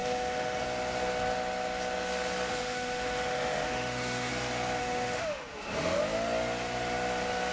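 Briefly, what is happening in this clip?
STIHL BR 600 backpack leaf blower, its four-stroke engine revving up to full throttle and held there, steady and loud.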